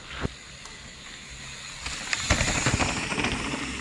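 Mountain bike rolling down a loose stony trail: tyre noise on gravel and rock with knocks and rattles, growing louder about two seconds in as the bike comes closer.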